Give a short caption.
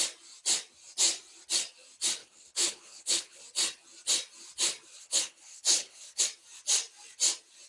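Kapalabhati breathing.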